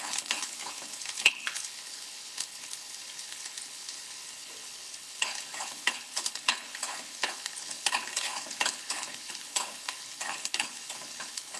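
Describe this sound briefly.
Julienned ginger and garlic sizzling lightly in a spoonful of coconut oil in a metal kadai, being sautéed just until their raw smell goes, with a metal spoon scraping and clicking against the pan as they are stirred.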